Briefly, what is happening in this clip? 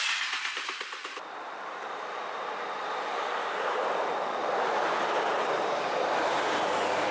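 Double-stack container train passing close, with steady wheel and rail noise and clacking over rail joints. After a cut, a freight train led by a GE ES44AH diesel approaches, its rumble building.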